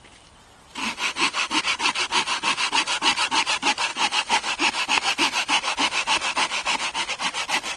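Small hand saw cutting through a roughly three-inch log in quick, even back-and-forth strokes, about six a second. The sawing starts about half a second in and stops just before the end.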